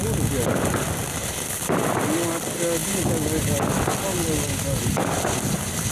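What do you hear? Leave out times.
Ground fireworks fountains spraying sparks with a dense crackling hiss and many sharp pops. Later come short high whistles that fall in pitch, and a few single loud cracks.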